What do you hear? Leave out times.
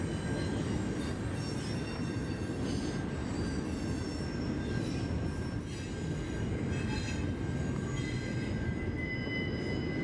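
A train rolling past close by: a loud, steady rumble of steel wheels on rail.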